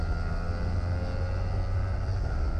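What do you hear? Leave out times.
A 150 cc single-cylinder sport motorcycle engine accelerating hard.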